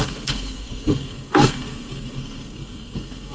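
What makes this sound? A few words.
spatula and pan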